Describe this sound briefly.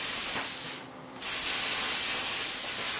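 Handheld plasma cutter cutting steel plate: a loud, steady hiss of the arc and air jet.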